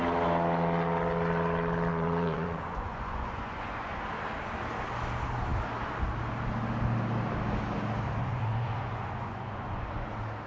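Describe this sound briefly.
Motor vehicle engines running close by over steady traffic noise.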